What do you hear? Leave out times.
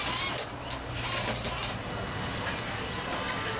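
MacBook laptop keys and trackpad being tapped.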